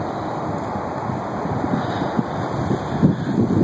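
Wind on the microphone outdoors: a steady rushing noise with irregular low buffets, growing slightly louder.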